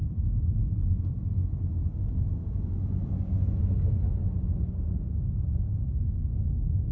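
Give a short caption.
Steady low rumble of road and engine noise inside a moving car's cabin.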